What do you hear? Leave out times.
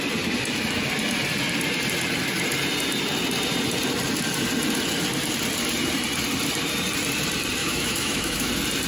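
N gauge model train running on the layout track: a steady whirring and rolling hiss.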